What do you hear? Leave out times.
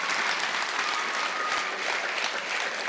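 A crowd applauding.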